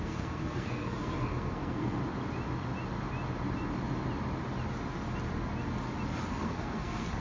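Outdoor background: a steady low rumble, with faint short chirps now and then.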